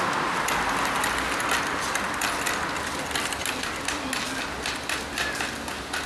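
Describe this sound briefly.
Footsteps of hard shoes on cobblestones.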